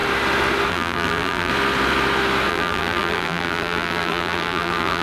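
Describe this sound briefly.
Kubota MX5400 tractor's diesel engine running steadily under load while grading dirt, pushing with the front loader bucket and pulling a land plane.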